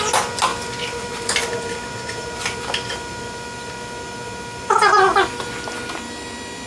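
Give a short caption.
Plastic wrapping crinkling and rustling as a new small engine is unwrapped.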